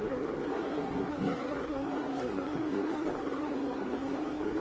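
Steady room hum with a few faint small sounds, such as a slight shuffle about one and a half seconds in.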